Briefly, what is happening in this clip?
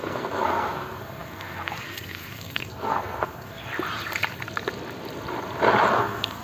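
Hands squeezing and sloshing a wet slurry of charcoal sand and water in a plastic tub.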